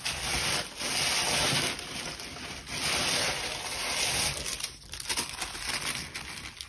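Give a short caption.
Thin printed collage paper being handled and torn by hand: rustling, crinkling and tearing.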